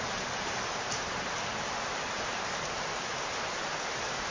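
Heavy rain falling steadily on wet paved ground, an even hiss without a break.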